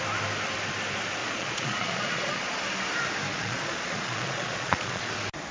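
A steady rushing noise with faint voices in the background, a short sharp click about four and a half seconds in, and a sudden cut just before the end.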